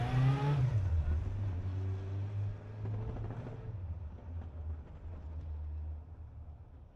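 Honda CB400 Super Four (NC31) motorcycle's inline-four engine accelerating away, rising in pitch, dropping at a gear change about half a second in, then rising again more faintly as it fades into the distance.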